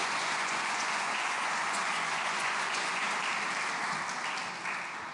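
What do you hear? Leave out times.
Audience applauding.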